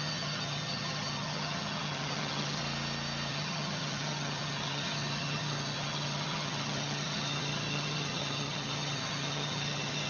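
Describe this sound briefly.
Small gasoline engine of a portable band sawmill running steadily under load as the saw head is pushed through a pine log.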